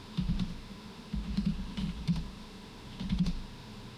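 Typing on a computer keyboard in three short bursts of keystrokes, as for brief shell commands each ended with Enter, then one sharp key click near the end.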